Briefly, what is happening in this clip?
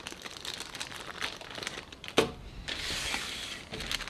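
Clear plastic bag of model-kit parts sprues crinkling as it is handled and moved.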